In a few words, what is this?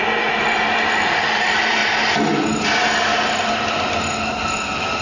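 bass clarinet and accordion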